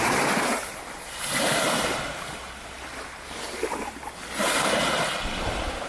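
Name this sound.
waves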